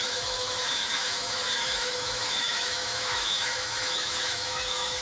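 Angle grinder running steadily with a flap disc pressed against a steel air-compressor tank, grinding off the paint down to bare metal. A steady motor whine sits over the rasp of the abrasive on steel.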